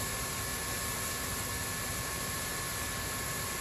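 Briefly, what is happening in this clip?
Combine and Case IH tractor running steadily, with two steady whining tones on top, while the combine's unloading auger pours shelled corn into the grain cart.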